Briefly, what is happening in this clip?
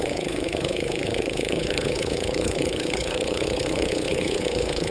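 Go-kart engine running hard under the driver, its pitch repeatedly rising and falling as the throttle is opened on the straights and eased for the corners.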